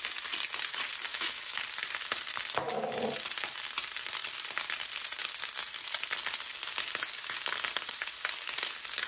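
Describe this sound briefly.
Fried rice with egg and vegetables sizzling and crackling in a hot nonstick pan, with the rustle and scrape of a spatula stirring and tossing the rice.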